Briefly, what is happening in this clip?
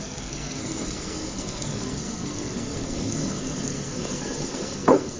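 Beaten egg mixed with chopped tomato, onion and capsicum frying in oil in a hot pan, a steady sizzle.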